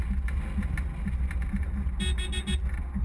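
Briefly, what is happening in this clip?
Steady low rumble of a 4x4 driving over desert sand, heard from a camera mounted on its bonnet, with engine and wind noise.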